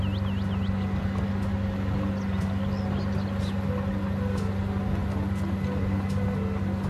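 Crawler bulldozer's diesel engine running steadily under load as the blade pushes soil, a constant low drone. Birds chirp briefly near the start and again near the end.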